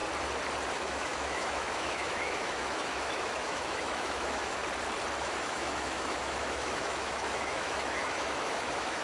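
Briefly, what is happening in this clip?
Waterfall water cascading and rushing over rocks, a steady, even rush with no break.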